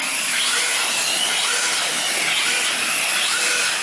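Radio-controlled trophy trucks racing on a dirt track, their motors making a high whine that rises and falls in pitch with the throttle.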